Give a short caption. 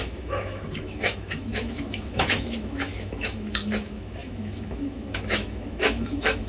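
Close-up eating sounds.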